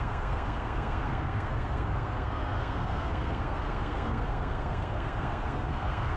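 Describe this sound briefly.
Car driving on wet roads in the rain: a steady wash of tyre spray and rain noise over a low engine and road hum, unchanging throughout.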